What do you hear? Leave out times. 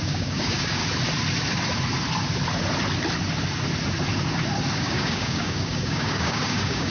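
A steady rushing noise.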